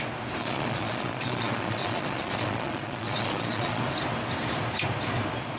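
Marker pen writing on flip-chart paper: faint strokes and small scratches of the felt tip.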